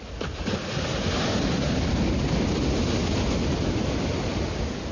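Storm surf whipped up by a hurricane, breaking on the shore: a rush of crashing water swells from about a second in and slowly eases off. Wind buffets the microphone underneath.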